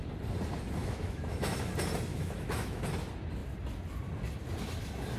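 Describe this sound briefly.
Freight cars (covered hoppers and centerbeam flatcars) rolling past close by: a steady rumble of steel wheels on rail, broken by irregular sharp clacks from the wheels, several of them in quick pairs.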